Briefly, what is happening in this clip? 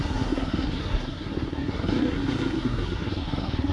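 Dirt bike engine running on the trail, revs rising and falling with the throttle.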